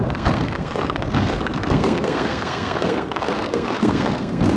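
Aerial fireworks display: shells bursting one after another, a dense, unbroken run of many short bangs and crackles.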